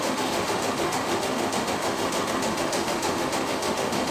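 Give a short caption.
CNY E900 portable embroidery machine running, its needle stitching out a design in the hoop with a rapid, even clatter of needle strokes.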